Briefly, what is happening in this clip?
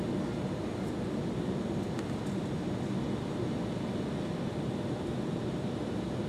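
Jet airliner cabin noise heard from a seat by the wing: a steady, low rush of engine and airflow noise while the plane descends toward landing.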